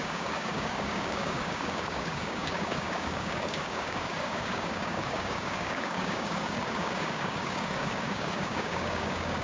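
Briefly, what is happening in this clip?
Creek water rushing steadily through a breach torn in a beaver dam, an even, unbroken splashing flow.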